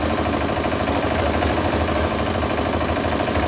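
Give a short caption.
Diesel engine of a cement mixer running steadily.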